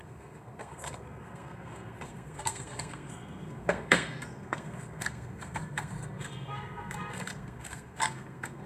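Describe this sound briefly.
Scattered light clicks and knocks from hands handling a Legends Cowboy lever-action CO2 air rifle's wooden stock and its screw-on buttplate. The buttplate has been taken off to reach the CO2 cylinder compartment. A steady low hum runs underneath.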